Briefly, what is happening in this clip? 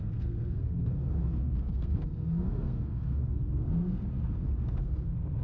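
Naturally aspirated Ford FG Falcon engine heard from inside the cabin, revving up and down repeatedly as the car is slid through corners on a wet surface, with water splashing under the tyres.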